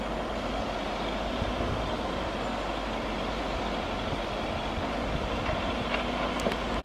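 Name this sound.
traffic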